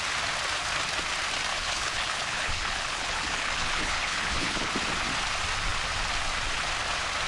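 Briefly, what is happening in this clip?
A field of tall cane burning: a dense, steady crackle of fire.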